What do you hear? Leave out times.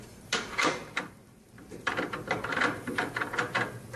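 Irregular metallic clicks, taps and clatter of nuts and parts being fitted by hand under the stainless-steel tray of a Zummo Z14 citrus juicer, over a faint steady low hum.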